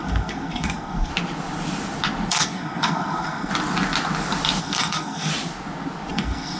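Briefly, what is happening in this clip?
Small plastic LEGO pieces being handled, giving scattered, irregular sharp clicks and taps as they knock together and are set down on the table over a quiet background.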